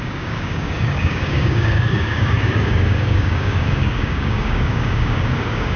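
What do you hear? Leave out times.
Street traffic: a steady low rumble of passing vehicle engines and tyres, with a vehicle horn tooting and people's voices in the mix.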